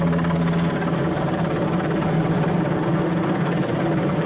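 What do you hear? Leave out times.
NH90 military helicopter in flight, its rotor and twin turboshaft engines running loud and steady.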